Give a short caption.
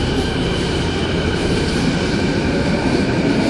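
Kobe Municipal Subway 1000-series train's IGBT-VVVF inverter and traction motors whining as the train accelerates.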